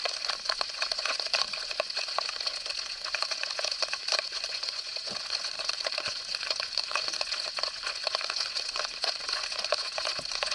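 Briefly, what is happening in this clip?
Underwater ambience picked up through an action camera's waterproof housing: a steady, dense crackling of fine clicks.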